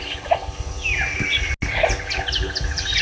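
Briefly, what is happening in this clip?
Several wild birds chirping and calling, with many short, sharp calls and quick whistles throughout.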